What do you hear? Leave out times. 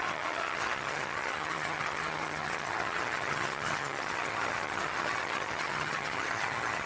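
Opera house audience applauding a soprano's aria.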